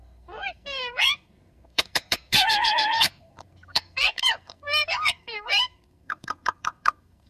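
Rose-ringed (Indian ringneck) parakeet vocalizing close up: a series of high-pitched calls that sweep up and down, one longer harsh call about two seconds in, and runs of sharp clicks, the last of them near the end.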